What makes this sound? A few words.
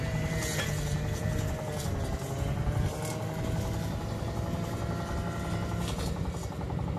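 brush cutter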